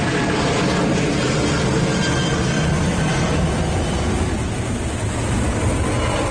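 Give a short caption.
Boeing 737-800's CFM56-7B jet engines at takeoff thrust on a wet runway.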